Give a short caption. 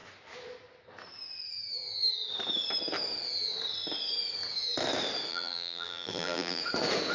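Distant fireworks.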